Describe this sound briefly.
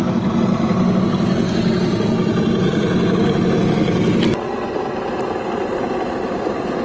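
Traxxas TRX-4 Mercedes G500 RC crawler's electric motor and geared drivetrain whining while it crawls over rock, the pitch rising and falling with the throttle.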